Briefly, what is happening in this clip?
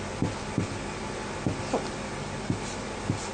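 Dry-erase marker drawing on a whiteboard.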